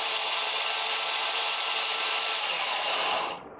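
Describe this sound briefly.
Electric food processor motor running steadily as it purées strawberries.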